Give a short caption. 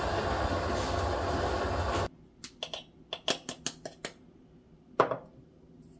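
Water poured into kettles in two long, steady runs.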